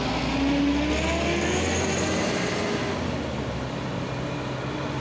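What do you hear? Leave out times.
Truck engines working hard up a steep, rough dirt climb, a steady low rumble with tyre and road noise, growing louder as the trucks come nearer, with people's voices alongside.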